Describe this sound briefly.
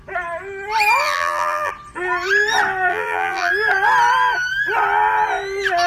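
Siberian husky howling in a series of long calls that rise and fall in pitch, with a small child's voice howling along at the same time, the two voices overlapping.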